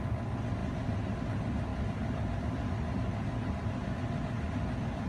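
Steady low mechanical rumble with a faint, even hum above it, unchanging throughout.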